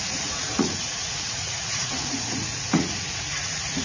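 Grated carrot halwa sizzling steadily in a metal pot over low heat while a silicone spatula stirs it, the moisture cooking off so the mixture dries like khoya. Two short knocks of the spatula against the pot, about one second and three seconds in.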